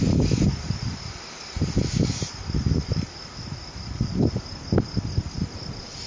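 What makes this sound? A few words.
cricket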